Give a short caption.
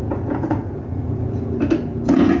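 Plastic dry box being handled and opened: a series of sharp clicks and knocks from the lid and its snap latches, about six in all.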